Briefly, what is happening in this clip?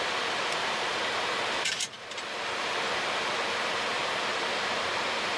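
Steady rushing hiss of airflow and background noise in a Boeing 737 cockpit on short final.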